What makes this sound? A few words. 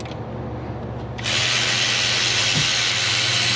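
power ratchet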